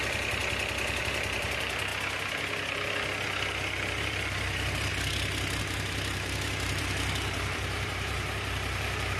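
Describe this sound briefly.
Cummins ISX 15-litre inline-six diesel engine running on a test stand at a steady idle.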